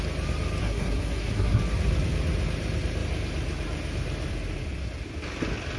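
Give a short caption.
Tandem-axle dump truck's diesel engine running steadily while the tipper bed is raised to unload a load of stone dust.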